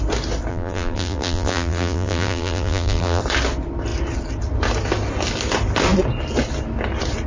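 Plastic bubble-wrap packaging crinkling and crackling as it is handled and pulled open, in irregular sharp crackles, the loudest about three and a half and six seconds in.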